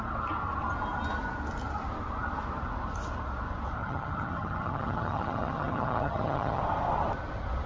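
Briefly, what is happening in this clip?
An emergency-vehicle siren wailing, its pitch slowly rising and falling, over a low steady rumble.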